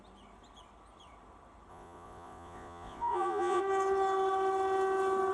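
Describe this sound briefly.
Express train's electric locomotive sounding its horn in long blasts; the pitch drops as it passes at speed.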